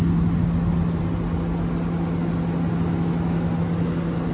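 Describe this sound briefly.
Tractor cab interior: engine drone under a steady hum.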